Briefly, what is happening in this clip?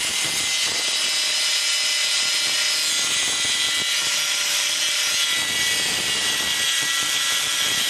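A 4.5-inch angle grinder's cut-off wheel spins up and scores a cut line into square metal tubing clamped in a vise, with a steady whine and grinding hiss.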